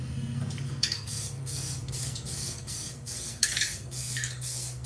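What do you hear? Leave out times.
Aerosol spray-paint can spraying in a string of hisses.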